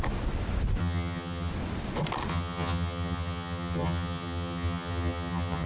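Mourning dove pecking sunflower seeds in a feeder tray: scattered sharp clicks of its beak on the seeds, a quick run of several about two seconds in, then single taps, over a faint steady background hiss.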